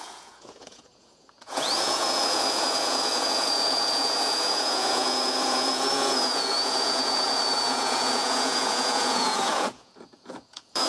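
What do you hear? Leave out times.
Oregon 40V battery chainsaw's electric motor running with a high whine while cutting through logs, the pitch wavering and dipping now and then.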